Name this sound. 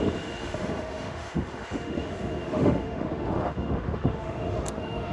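jet engine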